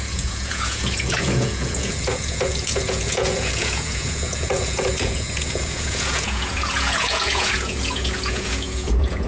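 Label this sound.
water tap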